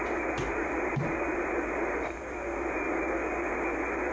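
Shortwave band noise: steady hiss and static from an ICOM IC-7300 receiving upper sideband on the 20-meter band, with the answering station's signal faded down into the noise. A sharp click about a second in.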